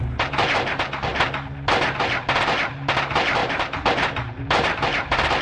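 Rapid gunfire from rifles and machine guns, many shots overlapping in bursts with short lulls between them.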